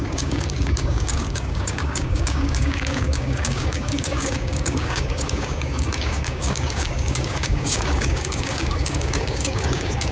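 Cavalier King Charles Spaniel's claws clicking on asphalt as it walks: a quick, irregular patter of light ticks over a low steady rumble.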